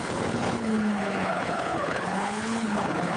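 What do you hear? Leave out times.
SR20DET 2.0 L turbo four-cylinder in an AE86 Trueno, heard from inside the cabin while drifting.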